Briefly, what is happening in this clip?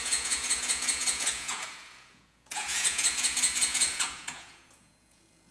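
Cold start of a 2010 Honda SH150i scooter's single-cylinder four-stroke engine. After a click.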